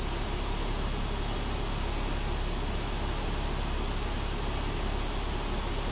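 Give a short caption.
Diesel railcar running along the line, heard from inside the car as a steady low rumble.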